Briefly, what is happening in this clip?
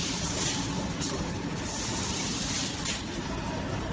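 Toilet tissue roll production and packing line running.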